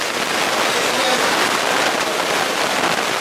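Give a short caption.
Crowd of fight spectators shouting: a steady, crackling wash of noise with scattered voices.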